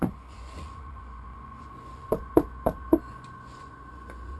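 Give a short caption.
Knocking on a door.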